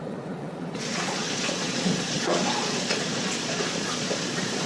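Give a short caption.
Washing up by hand at a kitchen sink.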